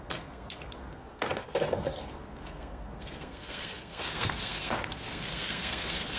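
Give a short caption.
Plastic packaging around frozen breaded pork cutlets crinkling and rustling as it is opened and handled, in repeated bursts, with a few light clicks of tongs and a plastic tray.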